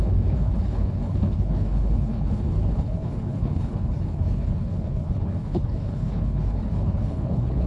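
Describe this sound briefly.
Car cabin noise while driving in city traffic: a steady low rumble of engine and tyres heard from inside the car, with a few faint clicks.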